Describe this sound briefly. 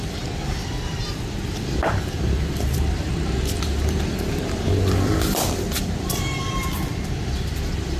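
A cricket bat striking a hard cricket ball in net practice.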